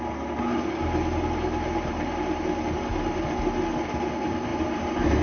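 KitchenAid Artisan stand mixer running at medium speed, a steady motor hum. Its flat beater is creaming softened butter while granulated sugar is added.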